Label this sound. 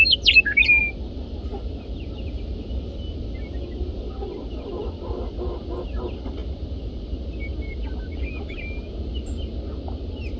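birds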